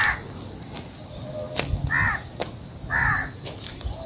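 A crow cawing three times: once at the start, again about two seconds in, and once more just after three seconds, each caw short and arching in pitch.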